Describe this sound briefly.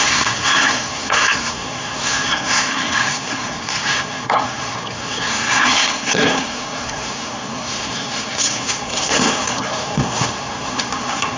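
Irregular knocks and taps of pine furring strips being handled and set in place on cardboard while a wooden frame is assembled.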